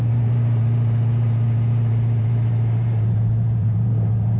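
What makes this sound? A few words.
car engine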